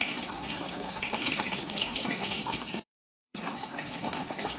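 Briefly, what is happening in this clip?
Thick fish curry bubbling hard in an open clay pot, a dense bubbling and popping, cooked down and ready to come off the heat.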